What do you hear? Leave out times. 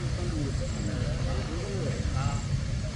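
A goods lorry burning fiercely, a steady low rumble of the fire.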